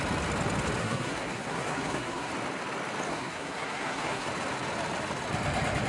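An engine running steadily, with no change in speed.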